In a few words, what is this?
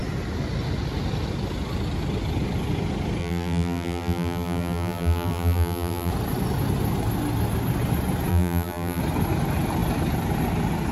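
traffic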